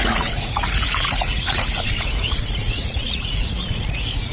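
Small water drips and splashes around a man wading in shallow river water, with small birds chirping from about halfway on, over a steady low rumble.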